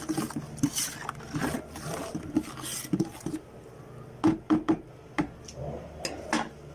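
Hand rubbing and scraping wet cement against the inside of a plastic bucket, then several sharp knocks: three in quick succession about four and a half seconds in and a few more over the next two seconds.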